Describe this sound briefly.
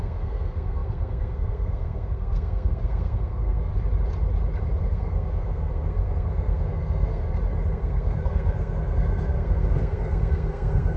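Diesel locomotive of a train running with a steady low engine hum, growing steadily louder as it draws closer.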